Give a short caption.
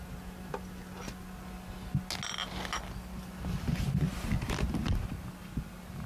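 Metal jar lids and glass jars clinking and tapping as they are handled: scattered light clinks.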